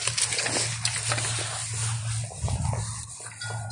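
Footsteps rustling and crunching through dry fallen leaves, over a low steady hum that briefly drops out twice in the second half.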